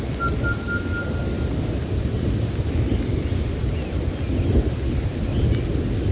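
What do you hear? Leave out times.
Thunderstorm: steady rain with low rolling thunder.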